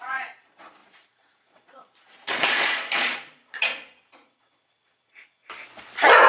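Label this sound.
dog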